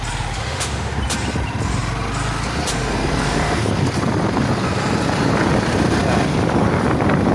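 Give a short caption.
Motorcycle running on the road.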